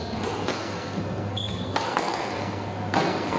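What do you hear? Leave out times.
A squash rally.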